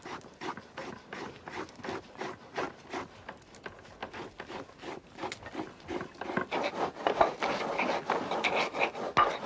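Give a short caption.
Shallots being ground and rubbed by hand in a bowl.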